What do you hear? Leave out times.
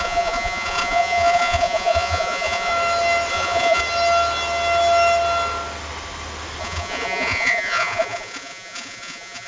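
Sandvik Coromant M5B90 face mill spinning and superfinishing an aluminium cylinder head: a steady, high-pitched whine of several tones over a low spindle hum.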